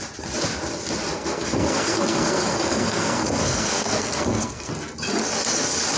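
Cardboard shipping box and packing material rustling and scraping as a metal replacement gas tank is pulled out of it, with a couple of knocks midway.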